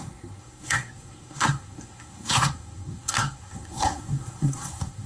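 Glitter slime squeezed and kneaded by hand against a glass baking dish, giving faint, irregular clicks and pops about once a second.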